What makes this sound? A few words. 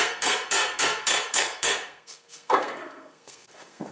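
welder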